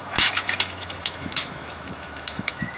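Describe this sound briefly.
Dry sticks snapping: a string of sharp cracks.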